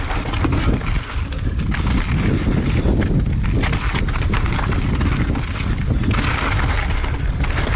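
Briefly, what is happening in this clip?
Mountain bike descending a rocky trail: tyres crunching and clattering over loose rock and the bike rattling.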